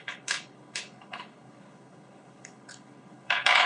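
Small plastic fountain pen ink cartridges and pen parts clicking and tapping as they are handled and set down on a table: four or five sharp clicks in the first second and a half, a few faint ticks later, and a brief louder rush of noise near the end.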